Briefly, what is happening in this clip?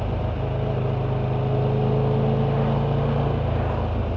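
Triumph Tiger 1200's three-cylinder engine and exhaust heard from the rider's seat while riding.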